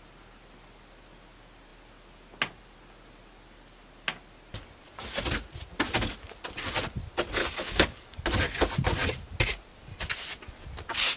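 A few single sharp clicks a couple of seconds apart, then from about five seconds in a busy, irregular run of rustling and knocking handling noise, louder than the clicks.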